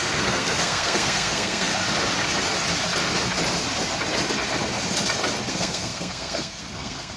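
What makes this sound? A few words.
train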